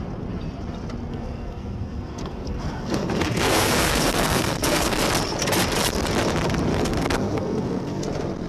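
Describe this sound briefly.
Car's road and engine noise inside the cabin.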